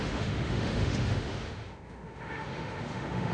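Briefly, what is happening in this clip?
BNSF double-stack container freight train passing, with GE diesel locomotives (an ES44C4 and a C44-9W) going by and steel wheels clacking over the rail joints.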